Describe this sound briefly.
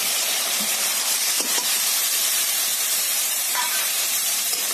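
Freshly ground wet masala paste sizzling steadily in hot oil with fried onions in a kadhai, with a few faint knocks now and then.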